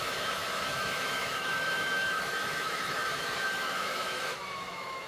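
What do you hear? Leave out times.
Handheld hair dryer blowing steadily, a rushing air noise with a faint motor whine.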